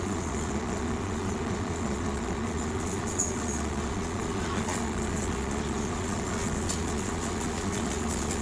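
Engine of a 2001 New Flyer D40LF transit bus, a Cummins Westport ISC-280, running steadily as heard inside the passenger cabin. A short click about three seconds in and another near the end.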